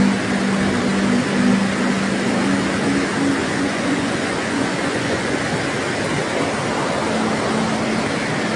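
Muddy flash-flood water rushing in a steady, even noise, with a low steady hum through the first few seconds that returns near the end.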